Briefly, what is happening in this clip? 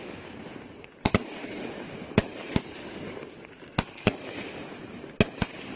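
Boom Wow Fireworks' Pyro Puddin firework cake firing shot after shot.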